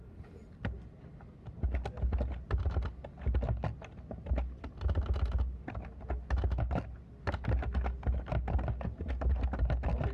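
Fingers typing on a phone held close to its microphone: a quick, irregular run of taps and clicks with dull thumps, getting busier about a second in and stopping shortly before the end.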